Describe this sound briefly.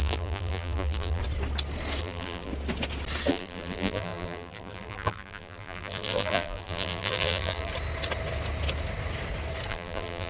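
Large porcelain tiles and adjustable pedestals being handled and set down: scattered scrapes, clinks and knocks of tile and metal, with a low rumble coming and going underneath.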